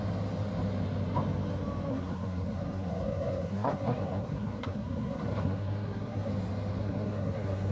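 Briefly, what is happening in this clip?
SANY crawler excavator's diesel engine running steadily under working load as it digs into a hillside, with scattered sharp clanks and knocks from the bucket, rocks and steel tracks.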